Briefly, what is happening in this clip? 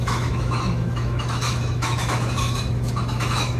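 Chopsticks and tableware clinking lightly against dishes during a meal.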